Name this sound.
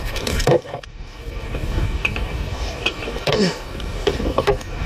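chain hoist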